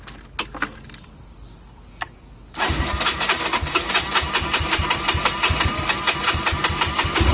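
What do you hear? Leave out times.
A few faint clicks.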